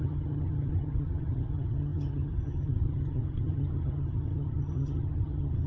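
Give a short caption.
A car idling, heard from inside the cabin: a steady low rumble with a faint hum, and a few faint short high chirps scattered through it.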